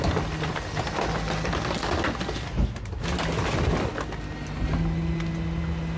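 Rear-lift rubbish truck running with a steady low hum, with clanks and knocks from the rear loading hopper.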